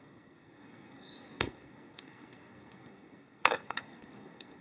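Sharp clicks and knocks on a desk: a single knock about one and a half seconds in, a louder cluster of knocks near four seconds, then several lighter clicks of computer keyboard keys being pressed.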